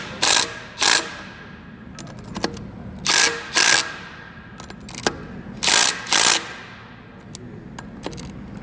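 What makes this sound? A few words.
impact driver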